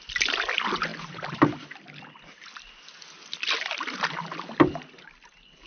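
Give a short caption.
Canoe paddle strokes with a single-blade wooden paddle.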